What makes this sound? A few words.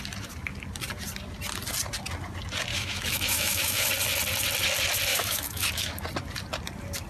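cats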